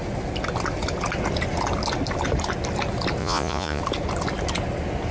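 Pit bull puppy lapping from a stainless steel bowl: a rapid, irregular run of small wet licks and clicks.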